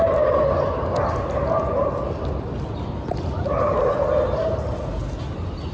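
A tabby cat crunching dry kibble close by, with short crisp crunches. Over it come two long, drawn-out animal cries: one just after the start and one about three and a half seconds in.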